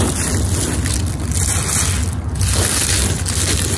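Soft rustling and crinkling in swells as a hand in a thin plastic glove spreads soaked glutinous rice over the lined tray of a steamer basket, over a steady low hum.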